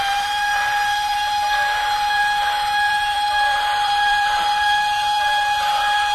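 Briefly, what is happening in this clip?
Sound decoder in a model of an FS Gr 685 steam locomotive playing a sampled steam whistle.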